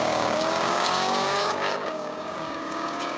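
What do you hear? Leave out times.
Corvette C7 with a Capristo exhaust and a Dodge Challenger SRT8, both V8s, running steadily on the drag-strip start line.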